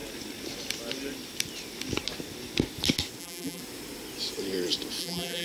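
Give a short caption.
Steady high-pitched insect drone from the summer grass.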